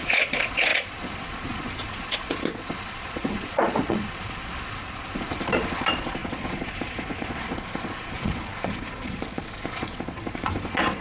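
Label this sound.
spice grinder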